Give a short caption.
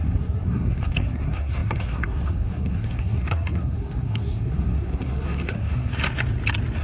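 Steady low rumble inside a parked car's cabin, typical of the engine idling.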